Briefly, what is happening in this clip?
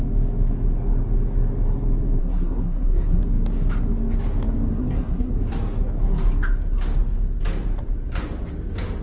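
A steady low machinery hum.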